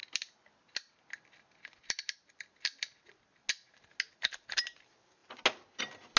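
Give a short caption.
Steel sockets and hand tools clinking and clattering against each other and a metal socket-set box as they are picked up and set down. The clinks come in short bursts with quiet pauses between.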